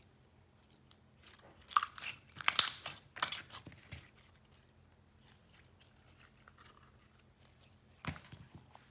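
Clear slime being squeezed and kneaded by hand, giving a dense run of small wet clicks and pops about one and a half to four and a half seconds in and a shorter run near the end.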